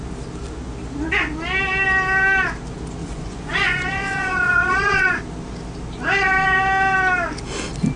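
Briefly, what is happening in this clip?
A domestic cat meowing repeatedly.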